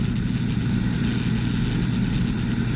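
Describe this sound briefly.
Cessna 210's flat-six piston engine and propeller droning steadily in flight, heard inside the cabin with rushing air noise.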